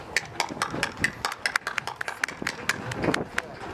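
Scattered hand-clapping from spectators, many sharp irregular claps at no steady beat, with crowd voices mixed in.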